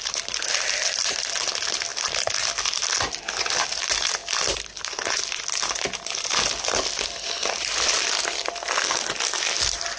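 Plastic packaging crinkling and rustling as it is handled and unwrapped by hand, in a steady run of irregular crackles with a few sharper cracks midway.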